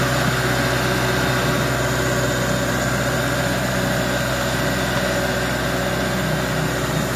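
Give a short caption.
Sumitomo S265F2 excavator's diesel engine running steadily as the machine crawls through deep paddy-field mud.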